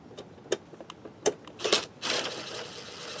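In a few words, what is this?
impact driver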